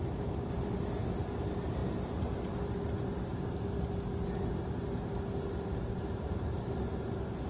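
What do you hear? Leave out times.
Semi-truck cruising at highway speed, heard from inside the cab: a steady drone of engine and tyre noise with a steady hum over it.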